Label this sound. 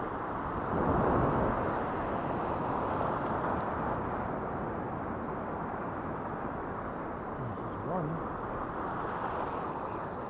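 wind and surf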